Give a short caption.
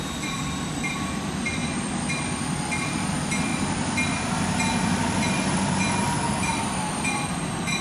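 EMD diesel locomotive running past.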